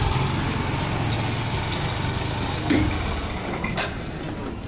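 A large road vehicle's engine running and fading away. There is a sharp knock about three seconds in and a fainter click about a second later.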